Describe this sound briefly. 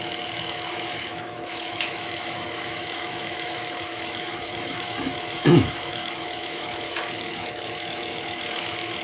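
Corded electric pet clippers running steadily, a hum with a hiss above it, as they are worked through a dog's coat.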